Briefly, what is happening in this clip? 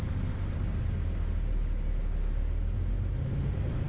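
MAN 18.350 bus's diesel engine running heard from inside the cabin, its note rising and falling several times as it pulls along in traffic.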